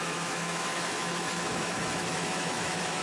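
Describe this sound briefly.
Polaris snowmobile's two-stroke engine running steadily under way.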